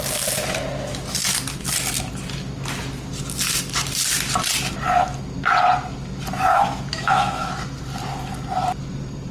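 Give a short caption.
Crinkling and rustling of something being handled, in a string of short bursts.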